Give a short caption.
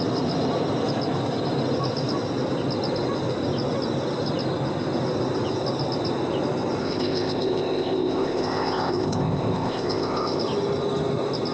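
Several insects chirping in a rural field, crickets among them: short pulsed trills repeating over a steady high buzz.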